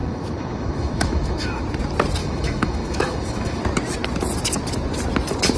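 Tennis ball struck by rackets during a rally: a series of short sharp pops and taps, with one much louder hit about three seconds in.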